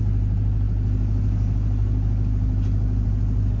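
Paddle boat's engine running under way with a steady, unchanging low drone.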